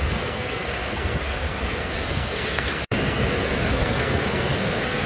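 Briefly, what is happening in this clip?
Steady noise of surf washing on a sandy beach, with wind buffeting the microphone.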